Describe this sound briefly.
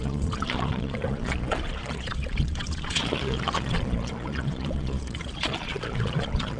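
Canoe paddle strokes in open water: irregular small splashes and water dripping and trickling off the paddle blade, over a steady low rumble.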